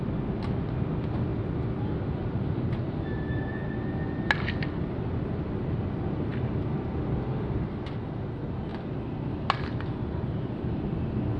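Open-air ballpark ambience: a steady murmur with faint distant voices. Two sharp cracks about five seconds apart cut through it, the first followed by a couple of quicker, smaller clicks.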